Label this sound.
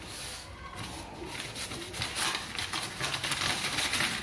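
paper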